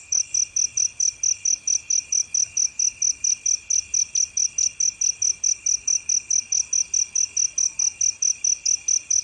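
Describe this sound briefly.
Crickets chirping at night.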